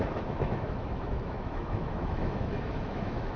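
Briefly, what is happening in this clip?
A Duronto Express train running at speed, heard from an open coach door.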